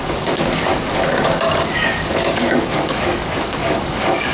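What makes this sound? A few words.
kitten claws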